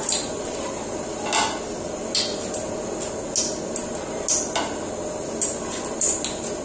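Hands rolling and pressing soft semolina dough balls: faint irregular ticks and clicks, about one or two a second, over a steady low hum.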